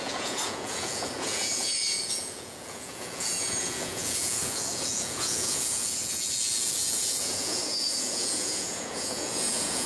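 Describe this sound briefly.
Double-stack intermodal freight train's well cars rolling past close by: a steady rumble and rattle of steel wheels on the rails, with short high-pitched wheel squeals coming and going throughout.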